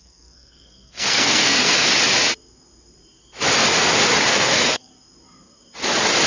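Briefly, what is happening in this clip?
Waterfall water rushing down over rock, a steady hiss of falling water.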